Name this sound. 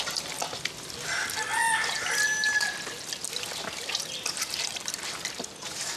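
rooster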